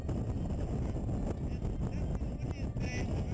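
Wind buffeting the camera's microphone, a loud, steady, low rumble with no letup.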